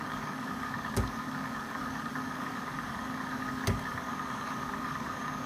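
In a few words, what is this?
hum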